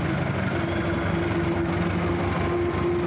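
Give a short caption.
Diesel-electric locomotive hauling a rake of stainless-steel passenger coaches past, its engine running with a steady low hum over the clatter of the wheels on the rails.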